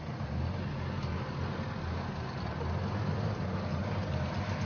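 Motor vehicle engine running with a steady low rumble, with a rough noisy hiss above it.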